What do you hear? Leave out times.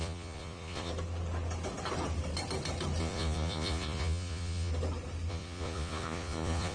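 Hydraulic breaker on a Komatsu PC210-10MO excavator hammering rock in rapid runs of blows over the excavator's steady diesel engine drone.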